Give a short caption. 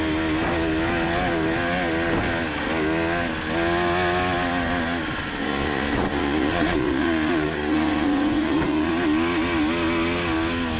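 KTM EXC 300 TPI two-stroke enduro motorcycle engine being ridden, its revs rising and falling continuously as the throttle is worked, with a few brief easings off.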